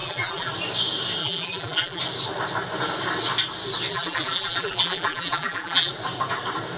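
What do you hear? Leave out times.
Small garden birds chirping and twittering at a feeder, played through a TV's speakers: many quick overlapping calls, over a steady low hum.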